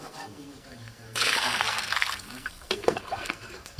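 Water poured from a metal pot into a plastic basin of raw chicken wings, splashing for about a second and a half starting about a second in, then splashing again at the very end.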